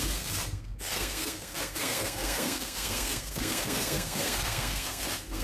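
Thin plastic bag rustling and crinkling in a run of irregular swishes as it is lifted and handled over a slab of dough.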